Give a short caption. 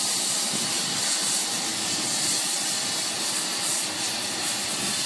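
Oxyacetylene torch with a rosebud heating tip burning with a steady hiss, its flame held on the edge of a Damascus steel blade to bring it to hardening heat for differential edge hardening.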